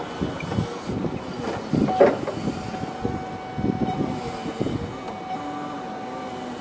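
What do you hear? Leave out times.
Caterpillar forklift working as its forks are driven in under a heavy load.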